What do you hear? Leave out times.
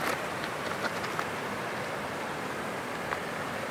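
Muddy floodwater rushing and churning through the broken concrete slabs of a wrecked river bridge.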